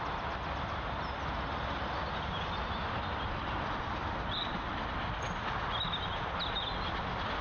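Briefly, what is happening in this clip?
Bulleid Battle of Britain class steam locomotive 34067 Tangmere hauling its train: first a steady rumble of the approaching train with birds chirping.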